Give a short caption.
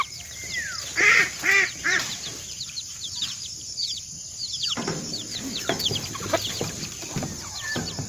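Free-range chickens clucking and calling over a steady high-pitched shrill.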